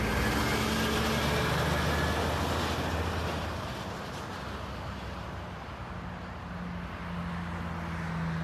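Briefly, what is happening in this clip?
Highway traffic.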